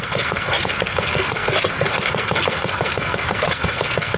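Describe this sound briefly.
Small vintage stationary engines running one after another. First a small twin-cylinder engine keeps up a fast, even beat.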